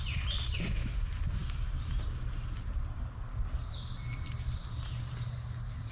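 Steady high-pitched insect chorus, like crickets trilling, with a low rumble beneath it.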